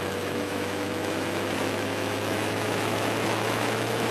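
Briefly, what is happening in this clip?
Motorcycle engine and wind rush heard from a camera mounted on the bike while riding.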